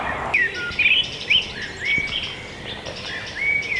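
Songbirds singing: a string of short chirps and whistled notes, some sliding down in pitch and some held level, over faint outdoor background. A brief rustling noise stops under half a second in.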